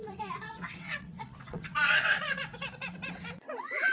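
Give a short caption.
People shrieking and laughing in high voices.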